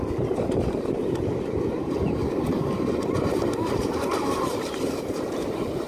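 Vector SR80 Pro brushless electric RC speedboat running at speed across choppy water some way off: a steady rushing noise that holds level throughout.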